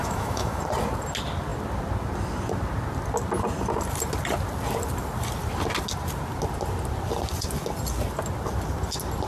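Two dogs playing with a plastic wiffleball: irregular light clicks and rattles from the ball and the dogs' play, a few to several a second, with no barking.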